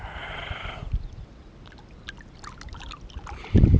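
Water splashing and trickling as a large bass is released by hand into shallow water: a sloshing splash about half a second in, a few small drips, then a louder low thump near the end.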